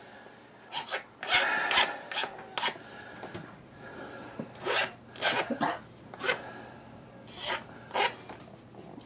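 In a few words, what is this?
handsaw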